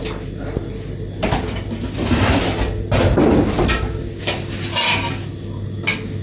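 Kitchenware clattering: a few separate knocks and clinks, the loudest a little past halfway and again about five seconds in, over a steady low hum.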